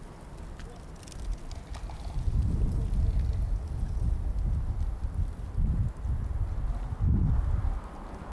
Scheepmakersstraat, The Hague, The Netherlands - road under the bridge
Train, leaves, cars. Zoom H1. Binckhorst project page.
Nederland, European Union